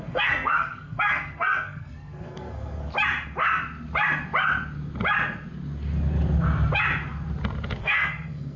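A dog barking in a string of about ten short, sharp barks, some in quick pairs, with a pause of about a second around the middle.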